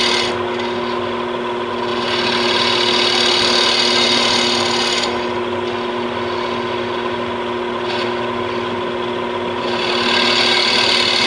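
Carbide cutter on a captured boring bar taking a light cleanup cut across the inside bottom of a wooden vessel on a running lathe. It makes a little hissing sound that swells and fades three times over the lathe's steady hum. The soft hiss is the sign of the cutter set right on the center line and cutting cleanly.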